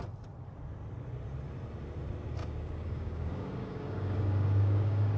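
Nissan Caravan's 2.5-litre turbo-diesel engine, heard inside the cabin, pulling at about 3,000 rpm as the van accelerates to merge onto the expressway, with the dry diesel sound of acceleration. The engine hum grows louder about three and a half seconds in.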